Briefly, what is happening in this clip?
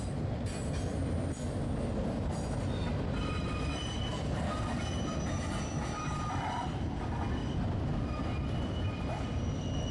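Autorack freight train rolling past close by: a steady rumble of steel wheels on rail, with high-pitched wheel squeal coming and going over it.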